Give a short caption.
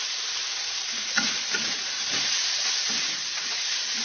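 Stir-frying in a wok: beef-skin crackers, chillies and onion sizzling steadily in a sauce while a metal spatula scrapes and tosses them against the pan.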